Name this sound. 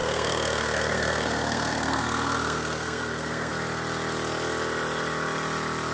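sprayer engine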